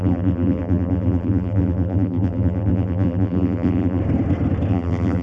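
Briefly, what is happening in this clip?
1965 Harley-Davidson XLCH Sportster's Ironhead V-twin running steadily, its exhaust note mixed with the clack of its valvetrain.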